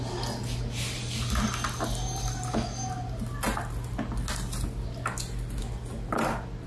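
Crispy fried fish being torn apart by hand: scattered small crackles and crunches, the loudest about six seconds in, over a low steady hum.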